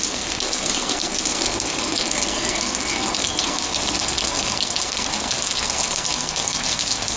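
Spray of water pattering onto wet stone patio slabs: a steady hiss with dense, fast drop ticks.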